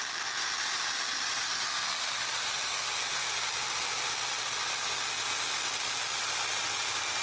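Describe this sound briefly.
Small homebuilt gas turbine engine, built on a Subaru Legacy ball-bearing turbocharger core, running steadily with a loud jet hiss and thin whine tones that drift slightly in pitch.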